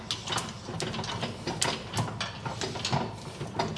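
Irregular light metallic clicks and rattles from a Meyer C-8 snowplow moldboard and its coil trip springs as the moldboard is moved by hand while the springs are hooked up and tensioned.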